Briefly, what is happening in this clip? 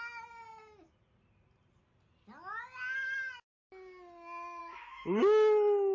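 Domestic cats yowling in long, drawn-out meows.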